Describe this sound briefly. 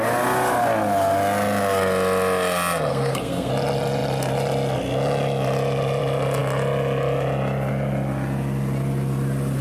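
2015 Subaru WRX STI rally car's turbocharged flat-four engine idling steadily.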